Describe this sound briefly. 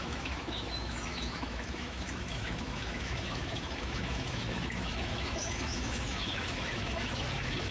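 Pond water trickling steadily, with occasional short bird chirps.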